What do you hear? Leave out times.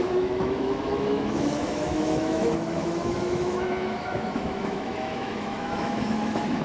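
Electric train heard from inside the carriage.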